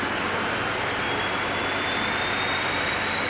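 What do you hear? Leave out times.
Steady rushing mechanical noise with a faint high whine that rises slowly in pitch.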